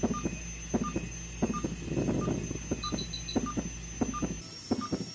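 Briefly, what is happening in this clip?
Dental operating-room equipment during a dog's dental treatment.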